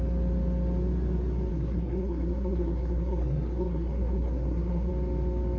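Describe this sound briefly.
XCMG 210 hydraulic excavator's diesel engine running steadily, with a steady whine over the low rumble.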